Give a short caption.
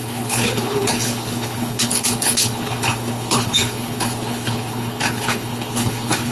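Spatula or spoon clinking and scraping in a frying pan of chicken wings being sautéed, with scattered knocks of utensils and dishes throughout.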